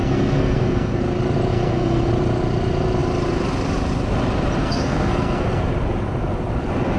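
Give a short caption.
Motorcycle engine running steadily under the rider while riding slowly in traffic, with road noise.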